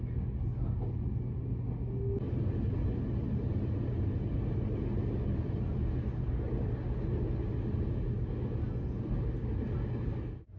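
Steady low rumble of a Taiwan Railways electric commuter train, heard from inside the carriage as it runs. The sound cuts off suddenly near the end.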